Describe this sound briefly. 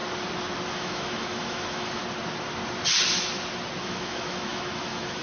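Amtrak Surfliner Amfleet passenger coaches rolling past as the train departs: a steady rumble of wheels on the track with a constant low hum.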